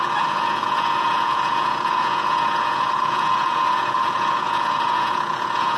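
Klutch benchtop milling machine running steadily, its spindle turning a four-flute end mill with an even, constant whine.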